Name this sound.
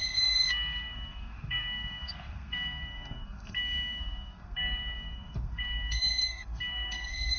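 car chime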